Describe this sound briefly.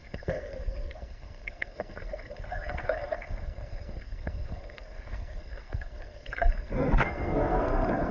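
Muffled underwater sound through a camera's waterproof housing.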